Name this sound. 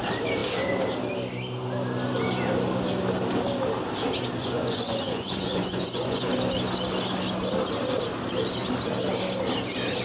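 swallow chicks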